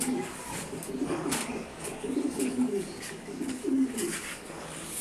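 Domestic pigeons cooing in their wire loft cages: a series of short, low coos repeating every second or so. A few light clicks sound in between.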